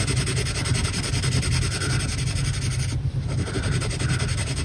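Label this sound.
pencil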